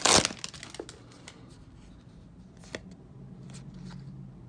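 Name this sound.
pack wrapper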